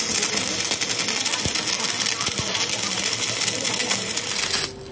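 Dense, rapid crackling from metalworking that cuts off suddenly near the end, leaving a faint steady hum.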